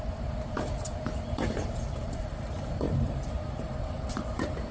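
Tennis ball rally on a hard court: sharp pops of racket strikes and ball bounces, with the loudest hits about one and a half seconds in and near the end, over a faint steady hum.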